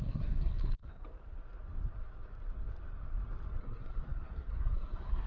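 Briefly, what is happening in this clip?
Wind buffeting a bike-mounted camera's microphone while road cycling, with a steady rush of tyre and road noise.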